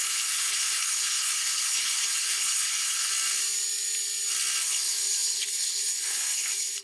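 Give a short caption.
Milling machine with an end mill cutting a step into a small metal bracket held in a machine vise, a steady pitched running sound. It stops with a few clicks, starts again.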